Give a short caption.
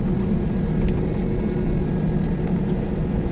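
Steady low rumble inside an airliner cabin on the ground before takeoff, engines running at low power with a constant low hum.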